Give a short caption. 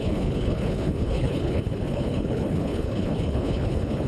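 Cessna 172's piston engine and propeller running steadily in flight, heard from a camera mounted outside under the wing: an even, unchanging drone.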